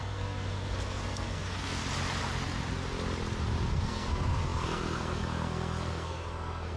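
Motorbike engine running steadily, with a louder low rumble about three and a half to four and a half seconds in.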